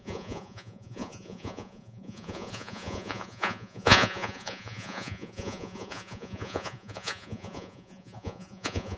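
Hands rubbing seasoning into a raw whole chicken in an aluminium foil tray: soft wet handling and crinkling of the foil, with a louder thump about four seconds in as the bird is lifted and turned over. A low steady hum runs underneath.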